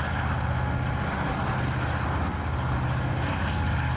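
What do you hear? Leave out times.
Two Tasrail diesel-electric locomotives hauling a loaded coal train, their engines running hard under load with a deep, even throbbing beat.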